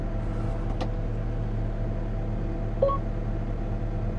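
Cat 315 hydraulic excavator's diesel engine idling steadily, heard from inside the cab. There is a single click about a second in and a short beep from the cab display about three seconds in, as the payload weighing mode is switched on.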